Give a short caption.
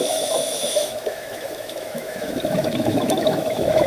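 Scuba diver breathing through a regulator underwater: a short hiss of inhaled air.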